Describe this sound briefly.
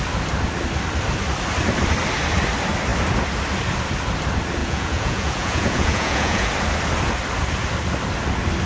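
Wind buffeting the microphone over the steady rush of waves at sea, with a heavy, fluttering low rumble from the wind.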